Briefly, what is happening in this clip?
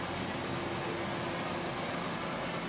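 Loud, steady hiss of steam in a steam locomotive's cab, unbroken and even.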